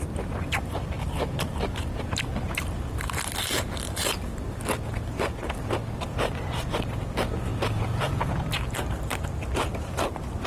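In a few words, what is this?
chewing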